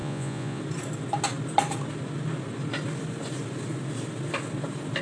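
A wooden spatula knocks a few times against a non-stick wok, sharpest about one and a half seconds in, over a steady kitchen fan hum.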